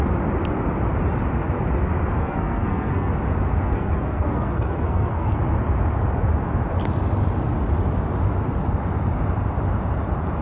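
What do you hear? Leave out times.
Steady distant rumble of airport traffic.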